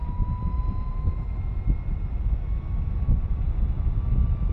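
Energica Eva Ribelle RS electric motorcycle riding along: the electric drive gives a thin high whine that rises slightly in pitch, under heavy wind rumble on the helmet microphone.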